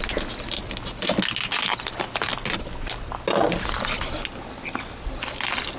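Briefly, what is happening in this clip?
Crickets chirping steadily in a repeated high pulse.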